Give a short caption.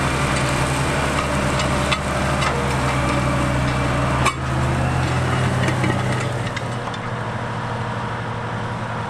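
Diesel engine of a Case IH Quadtrac tracked tractor running steadily under load while pulling a disc harrow through stubble.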